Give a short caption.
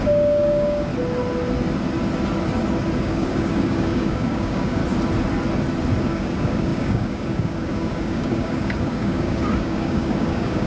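Steady engine and air noise inside a Boeing 737 cabin while the jet taxis.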